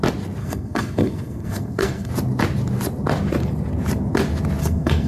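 A deck of tarot cards being shuffled by hand: a string of sharp card slaps and snaps at an uneven pace, about one every half second.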